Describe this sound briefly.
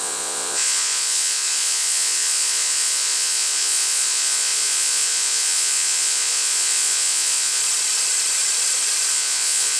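CNC-converted 9x20 benchtop metal lathe running with its chuck and workpiece spinning: a steady hiss over a faint low hum.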